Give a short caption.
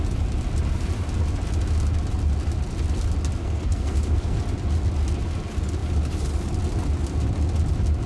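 Steady road and tyre noise heard inside the cabin of a Jaguar I-Pace electric car driving on a wet road, dominated by a low rumble.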